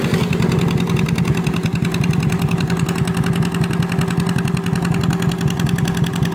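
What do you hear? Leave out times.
Two-wheel hand tractor's single-cylinder engine running steadily under load as it works through flooded paddy mud.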